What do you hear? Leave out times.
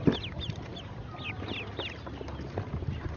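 Newly hatched yellow ducklings peeping: many short, high-pitched peeps overlapping in a continuous chatter.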